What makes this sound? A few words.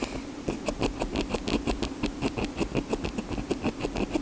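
ear pick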